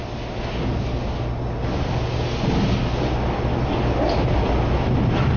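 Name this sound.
chalk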